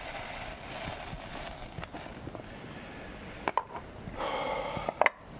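Handling noises of clothing and gear: rustling, then a sharp click, another stretch of rustling and two loud clicks near the end.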